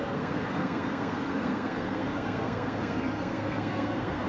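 Cat 6015B hydraulic mining excavator's engine running steadily with a low hum while it swings and dumps a bucket of sand into a dump truck.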